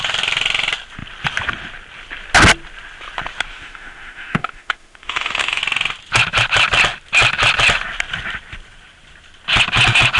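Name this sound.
airsoft gun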